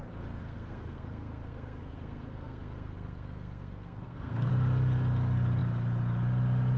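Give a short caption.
Can-Am Maverick Sport 1000 side-by-side's V-twin engine running as it drives a rough dirt trail.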